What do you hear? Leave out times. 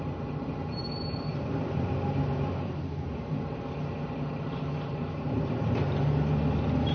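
Mercedes-Benz Citaro city bus heard from inside the cabin while driving: steady diesel engine hum rising and falling with the throttle, with road noise.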